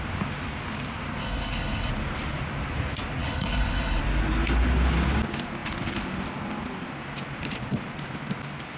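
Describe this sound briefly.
Hands handling a crocheted granny-square slipper and working its yarn ends: faint rustling of yarn and fabric with a few sharp clicks.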